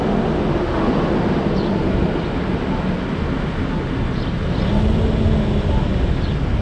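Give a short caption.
A car driving in city traffic: steady road and engine noise with slow swells as traffic passes.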